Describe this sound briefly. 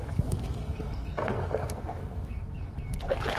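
Splashing and sloshing in shallow water in three irregular bursts.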